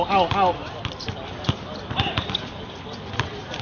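A basketball being dribbled on an outdoor hard court: a series of separate, irregularly spaced bounces. A man's shouting voice is heard in the first second.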